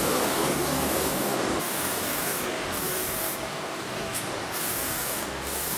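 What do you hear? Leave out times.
Aerosol spray-paint can hissing in long bursts with short breaks, over a low hum of street traffic.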